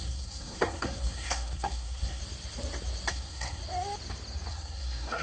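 Night insects, crickets among them, trilling steadily in a high pulsing chorus over a low rumble, with a few sharp clicks and a short rising call near the end.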